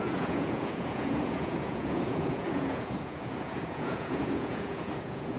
日本, 北海道斜里郡斜里町豊倉 - in the cloudy sky
Recording rain but I think its going to be looking up at the sky to fall at any moment. Please note that there are only about 10 seconds.